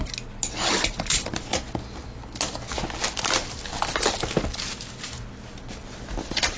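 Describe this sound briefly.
A cardboard trading-card hobby box being torn open and the plastic-wrapped card packs inside handled.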